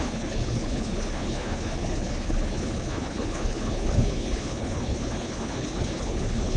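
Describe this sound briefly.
Chicken curry boiling hard in a metal pot on a gas stove: a steady bubbling hiss.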